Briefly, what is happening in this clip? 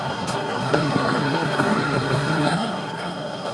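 Metalworking machinery running steadily, a hum with several held whining tones.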